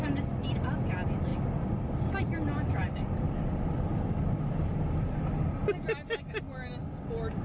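Steady rumble of a moving car's road and engine noise, heard from inside the cabin, with faint snatches of voices.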